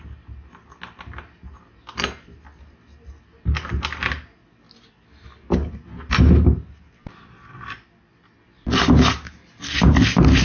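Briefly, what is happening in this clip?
Metal chainsaw parts handled, with clicks and clunks.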